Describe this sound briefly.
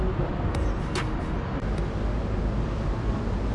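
Wind buffeting the microphone of a camera moving along an outdoor path: a steady low rumble.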